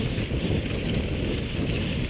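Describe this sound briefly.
Loud, steady wind buffeting on a GoPro's microphone during a fast mountain-bike descent of a wet forest trail, mixed with tyre noise on the wet dirt and a few light rattles of the bike.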